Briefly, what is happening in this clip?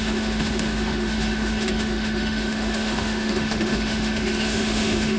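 Day-old quail chicks cheeping, many small calls over a steady electrical hum.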